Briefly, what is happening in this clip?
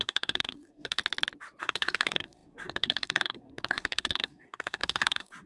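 Hand carving chisel cutting into wood in a quick series of short scratchy strokes.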